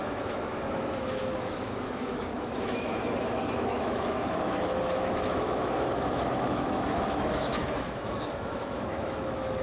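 Running sound of a Hino Blue Ribbon City hybrid city bus: a steady engine and drivetrain hum with a faint whine that wavers in pitch. It grows louder over the first seven seconds, then drops back about eight seconds in.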